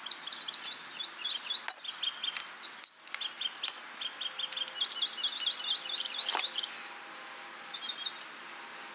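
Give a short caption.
Songbirds chirping, many short high notes repeated in quick runs.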